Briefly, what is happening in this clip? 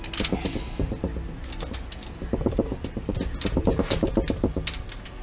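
Kitchen knife slicing a lemon against a plastic cutting board: a few scattered knocks.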